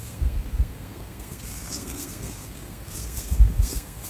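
Crochet hook and yarn faintly scratching and rustling as double crochet stitches are worked, with a small click near the end.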